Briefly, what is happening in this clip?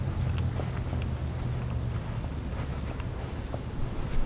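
Wind rumbling on an action-camera microphone, with handling noise and a few sharp clicks as a baitcasting rod and reel is worked.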